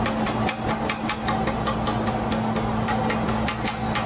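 Chipping hammer tapping slag off a fresh weld bead around a steel ring on a steel plate: quick sharp metallic taps, about four a second, over a steady low shop hum.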